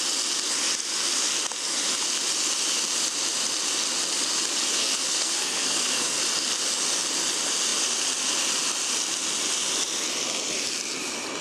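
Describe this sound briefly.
Steady hiss of a Coleman Sportster II pressurized white-gas single burner running on a turned-up flame, with a pork steak sizzling in the pan on top.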